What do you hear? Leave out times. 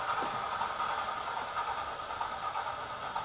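The Class 33 diesel engine sound of a model locomotive's ESU LokSound v4 decoder, played through its small 23 mm speaker with the loco standing still.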